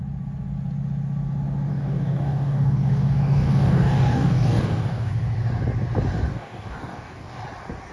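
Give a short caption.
Locomotive hauling an intermodal container freight train passing at speed.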